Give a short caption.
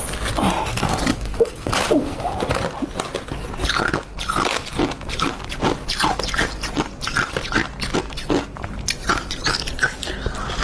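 Hard frozen shaved ice being bitten and chewed, a dense, continuous run of crisp crunches.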